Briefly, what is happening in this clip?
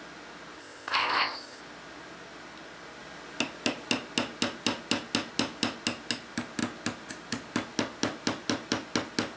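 Hammer tapping a brass punch to drive a pin out of an Ithaca Model 49S rifle receiver.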